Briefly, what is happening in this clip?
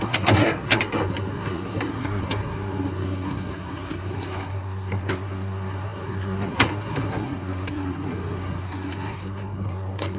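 Komatsu PC200 excavator's six-cylinder diesel engine running steadily as the boom, arm and bucket work in wet mud. A few sharp knocks and clanks from the digging equipment stand out over the drone.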